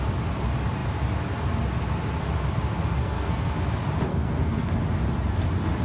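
Thread-sucking machine's suction blower running steadily, a constant rushing hum of air drawn through its hose and nozzle.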